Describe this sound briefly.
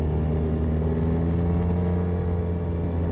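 BMW maxi scooter's engine and exhaust while riding.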